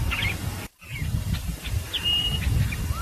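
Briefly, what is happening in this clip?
Scarlet-headed blackbird (cardeal-do-banhado) singing: clear whistled notes and quick rising slurs over a low rumble.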